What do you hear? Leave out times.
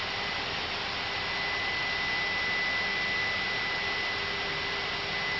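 Airbus A320 flight-deck background noise in the climb: a steady hiss with a faint, steady high-pitched whine running through it.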